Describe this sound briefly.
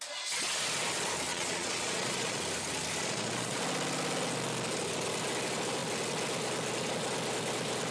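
Chevrolet small-block 350 V8 on a test stand firing up.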